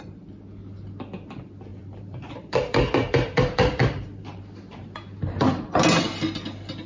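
Clicks and knocks of a plastic blender lid being worked off the jug: a quick run of about eight sharp clicks, then two louder clatters near the end.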